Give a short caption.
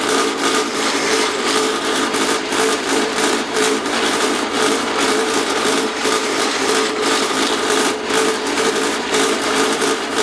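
Drill press running steadily with a constant motor hum while holes are drilled through a wooden banjo bridge blank held in a jig.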